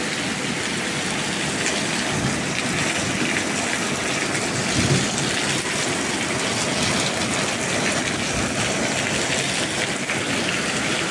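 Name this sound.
rain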